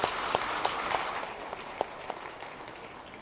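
Audience applauding, the clapping dying away over the few seconds.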